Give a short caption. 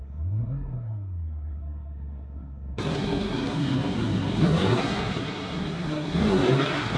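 BMW M3 Touring Competition's twin-turbo 3.0-litre straight-six running just after start-up.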